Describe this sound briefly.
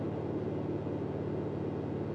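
Steady road and wind noise from inside a moving vehicle.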